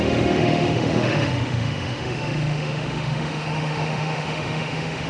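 Yamaha NMAX scooter engine running, revved at first and then dropping back to a steady idle about one and a half seconds in.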